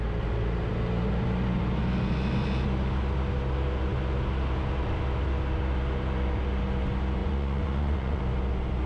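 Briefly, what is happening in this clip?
Triumph Tiger 1200's three-cylinder engine running as the motorcycle rides along a town street, with road noise. The engine note shifts up and down.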